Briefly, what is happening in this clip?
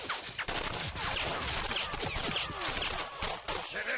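Sustained automatic rifle fire: many rapid bursts and shots overlapping in a firefight.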